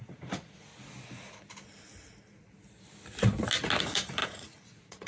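Objects being handled and put back on a tabletop: a thump about three and a half seconds in, then about a second of clatter and rustling, with a few faint taps before and after.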